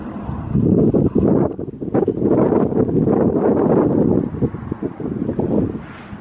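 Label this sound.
wind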